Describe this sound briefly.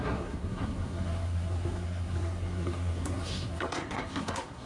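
Sharp plastic-and-metal knocks and clatter from handling a planter's seed meter parts.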